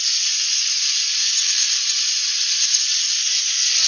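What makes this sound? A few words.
blowtorch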